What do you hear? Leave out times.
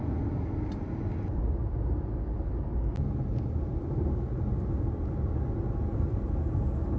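Steady road noise inside a car cruising at freeway speed: a low tyre and engine rumble heard through the cabin.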